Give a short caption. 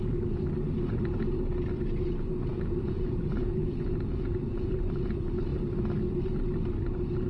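Steady low rumble of wind and road noise from a moving ride.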